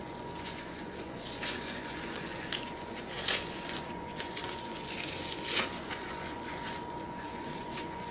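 Plastic wrapping crinkling and tearing in scattered small crackles, with a few sharper ones, as a sealed cup of cooking oil is unwrapped.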